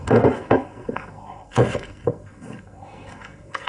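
Sharp plastic clicks and knocks from a USB radio programming cable and its plugs being handled close to the microphone. A few separate knocks, the loudest about a third of a second in and near two seconds in, with lighter ones near the end.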